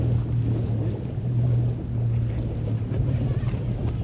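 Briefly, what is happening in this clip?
A motor vehicle running.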